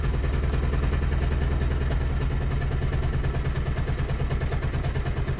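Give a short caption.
Yanmar marine diesel engine idling steadily with an even firing beat, cooling water splashing out of the hull's wet-exhaust outlet.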